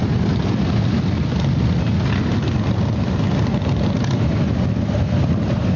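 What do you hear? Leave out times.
A line of motorcycles, large touring cruisers and a Honda among them, running at low speed as they ride slowly past one after another: a steady, loud, low engine sound.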